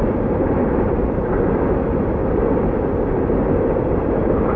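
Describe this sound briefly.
Distant Canadian National freight train rolling by, heard as a steady echoing rumble.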